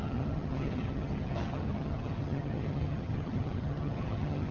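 Loud, steady drone of a ship's running engine-room machinery, deep and continuous with a constant hum in it.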